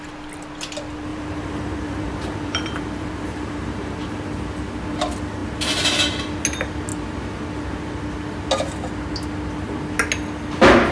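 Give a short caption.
Chawanmushi egg mixture ladled from a stainless steel bowl into small cups, the metal ladle clinking against bowl and cups, over a steady hum.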